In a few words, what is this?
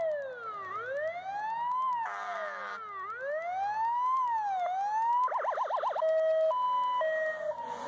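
fire truck siren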